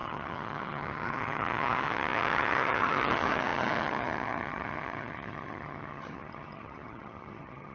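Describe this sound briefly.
Two road vehicles driving past one after the other, each a swell of tyre and engine noise that rises and fades.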